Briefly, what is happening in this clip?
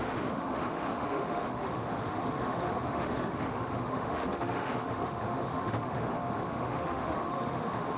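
A vehicle's engine running steadily at an unchanging pitch, under a constant rush of noise.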